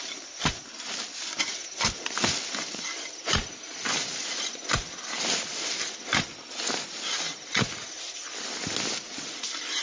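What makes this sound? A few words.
knocking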